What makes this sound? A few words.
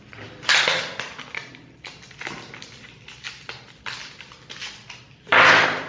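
plastic packaging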